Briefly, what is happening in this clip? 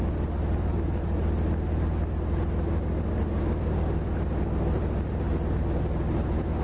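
A tour boat's engine running steadily, heard from on board: a deep, even hum with a constant rushing noise over it.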